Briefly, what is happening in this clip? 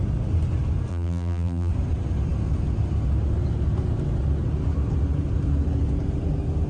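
Inside a moving bus: steady engine and road rumble.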